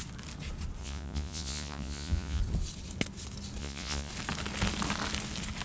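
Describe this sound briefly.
Hands crushing and squeezing soft, crumbly blocks of gym chalk and packed baby powder and cornstarch. The sound is a steady soft crunching and crumbling with scattered sharper crackles.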